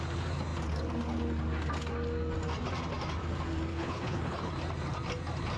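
Metal being crushed: dense crunching and cracking over a low, steady machine drone.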